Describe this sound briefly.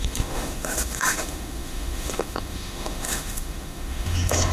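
Sharp clicks and taps of a serving spoon on a plate and pot as chicken biryani is served.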